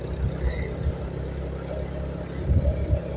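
Motorcycle engine running on the move, with wind buffeting the microphone in irregular low thumps.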